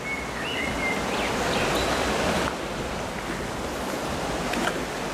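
Steady rushing of a fast-flowing mill stream running through a walled channel.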